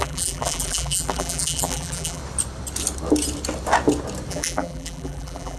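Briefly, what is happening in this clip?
Bangles clinking and jingling on the wrists of hands working a needle through fabric, with irregular small clicks and rustles of the cloth, over a steady low hum.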